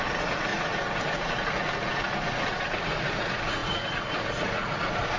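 Electric wire stripping machine running steadily, its motor and gearbox driving the feed rollers and blades as insulated copper wire is fed through.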